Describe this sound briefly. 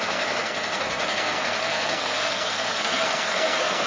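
Trains running through a station.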